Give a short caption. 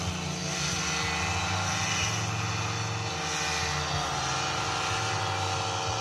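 Paramotor's small engine and propeller running at takeoff power as the pilot runs and lifts off, a steady engine note with many overtones. Gusts of wind rumble on the microphone.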